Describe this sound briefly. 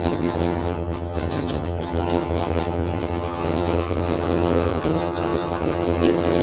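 Bachmann G-scale Diesel and Paxton model diesel locomotives running on garden railway track: a steady electric motor and gear whir with wheels clicking over the rail joints.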